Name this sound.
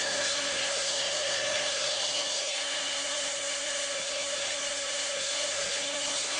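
grinder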